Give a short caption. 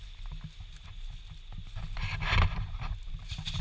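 Footsteps crunching and scuffing through dry leaf litter in irregular bursts, over a steady low rumble of wind and handling noise on the camera's microphone.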